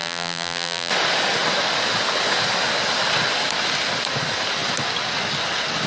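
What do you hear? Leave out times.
Steady wind and surf noise on an open-air microphone.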